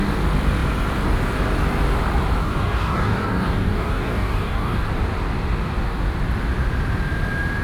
Sec., Dunhua S. Rd., Da’an Dist., Taipei City - Waiting for the green light
Traffic Sound, Bird calls, Waiting for the green light, Separate island